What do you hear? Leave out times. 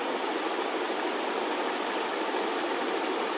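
Steady, even hiss of background noise with no change in level or pitch.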